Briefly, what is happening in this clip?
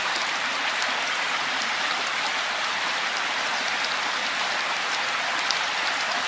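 Steady rain falling in a forest: an even hiss, with a few separate drops ticking now and then.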